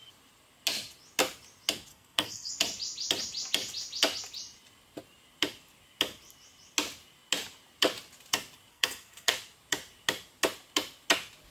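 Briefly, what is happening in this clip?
Knife blade chopping a point onto a green wooden stake held against a log.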